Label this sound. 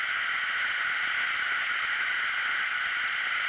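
wind noise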